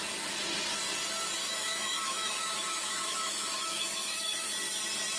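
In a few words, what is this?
band saw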